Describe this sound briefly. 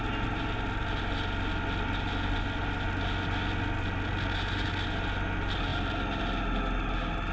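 Motorcycle engine running at a steady road speed, its pitch drifting slowly up and down, under a loud, steady rumble of wind on the microphone.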